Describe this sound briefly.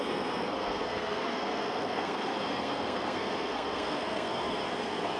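Handheld gas torch burning with a loud, steady hiss as its flame heats a tinned, fluxed cylinder joint for soft soldering.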